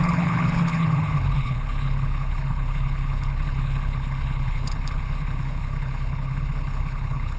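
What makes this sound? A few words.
vehicle engine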